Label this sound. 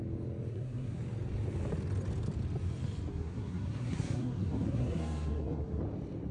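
motorcycle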